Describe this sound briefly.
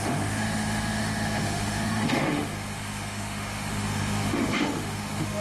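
Kubota U-30 mini excavator's diesel engine running steadily under load, with whining tones that come and go and shift in pitch as the hydraulics work the boom, arm and bucket.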